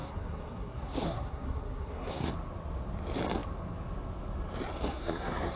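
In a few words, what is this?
noodle slurping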